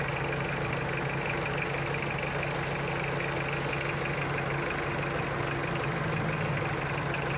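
Toyota 2C four-cylinder diesel engine idling steadily with its diesel clatter while the injection-pump timing (advance) is set by hand. The engine note shifts slightly about six and a half seconds in.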